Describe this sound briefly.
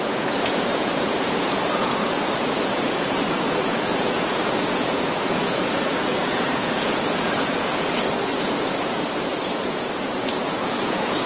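Steady outdoor nature ambience: an even, unbroken rushing hiss with a few faint, short high chirps scattered through it.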